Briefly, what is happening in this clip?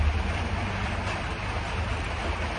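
Steady rain hiss.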